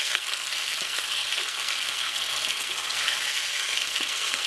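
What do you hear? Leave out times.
Chopped peppers, onion, carrot and tomato sizzling steadily in hot oil in a frying pan as they are scraped in from a bowl, with a few faint knocks from the scraping.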